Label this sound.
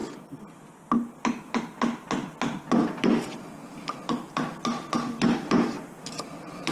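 hammer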